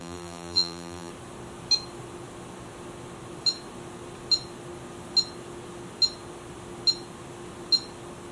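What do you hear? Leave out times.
Bully Dog GT handheld tuner beeping at each button press.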